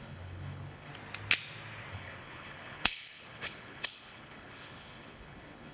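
Sharp metallic clicks from a handmade traditional Abruzzese folding knife, its blade snapping against the tensioned back spring as it is worked: four clicks, the loudest about halfway through.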